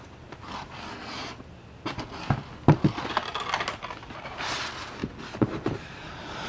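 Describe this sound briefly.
Paper-and-card pop-up book being handled: pages turned and folded, the pop-up pieces rustling and scraping, with several sharp knocks as the book is moved and closed.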